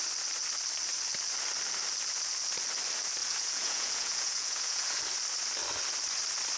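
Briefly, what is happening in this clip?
Steady high-pitched drone of summer insects.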